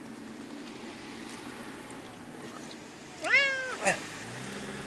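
Domestic cat in a carrier meowing: one loud, drawn-out meow about three and a half seconds in that rises and then falls in pitch, followed half a second later by a brief second cry.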